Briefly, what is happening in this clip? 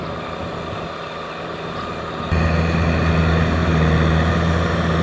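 Kubota M6040 tractor's four-cylinder diesel engine running steadily under load while pulling a rotary tiller through a flooded rice paddy.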